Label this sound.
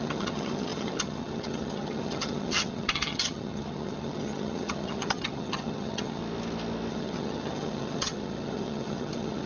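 hand tools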